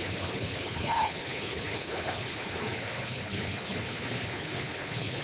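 Steady outdoor background hiss, with one short, high call about a second in.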